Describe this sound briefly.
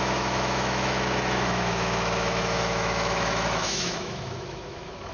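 Off-road trial truck engines working hard.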